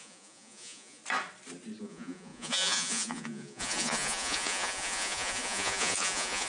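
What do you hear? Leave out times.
Mutton masala sizzling and bubbling in a steel pot on the stove.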